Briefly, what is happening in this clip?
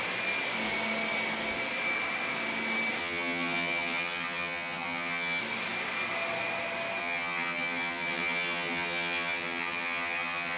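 Upright bagless vacuum cleaner running steadily as it is pushed over carpet: a high, steady motor whine over the rush of air.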